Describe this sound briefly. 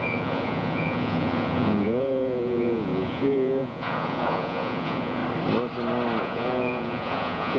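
An excavator with a grapple working a heap of demolition scrap steel: steady machine noise with scattered metallic knocks. Short stretches of indistinct talk come and go.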